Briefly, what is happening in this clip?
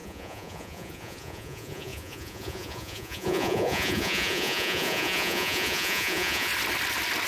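Standard Madera/Savoy elongated toilet with a mid-height tank flushing, with a loud rush and swirl of water into the bowl.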